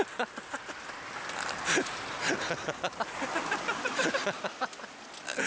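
Two men laughing in short, broken bursts, over a steady rush of wind on the microphone.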